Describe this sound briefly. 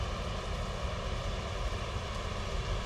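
Heavy rain pouring steadily onto a paved plaza and splashing into standing water, an even hiss with a low rumble underneath.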